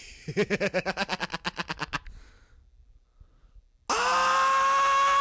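A person's quick, rapid laugh lasting about two seconds. It is followed near the end by a loud, steady, high whistle-like tone that holds one pitch for nearly two seconds and cuts off sharply.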